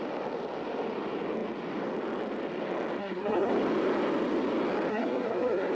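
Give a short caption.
Jet engines of F-4G Phantom II Wild Weasels (General Electric J79 turbojets): a whine with steady high tones over a rushing noise.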